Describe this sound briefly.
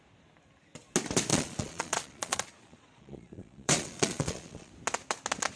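Aerial fireworks shells bursting: four volleys of rapid, sharp bangs, with short quieter gaps between them.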